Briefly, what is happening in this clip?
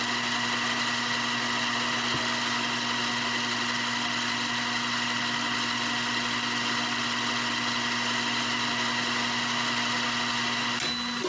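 Sailrite 111 industrial sewing machine running at full speed to drive its bobbin winder: a steady hum with a light squeak, which she thinks needs a little oil.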